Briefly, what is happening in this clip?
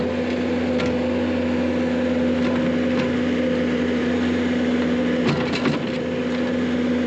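Skid steer engine running steadily under load, with scattered sharp knocks and cracking as the machine is used to whack a stuck part on a tractor.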